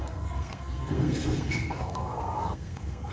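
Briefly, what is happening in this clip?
Laying hens clucking.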